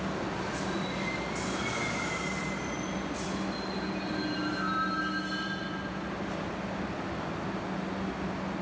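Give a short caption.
R62A subway train on the 6 local running through an underground station over a steady hum and rumble.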